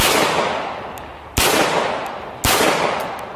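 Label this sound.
pistol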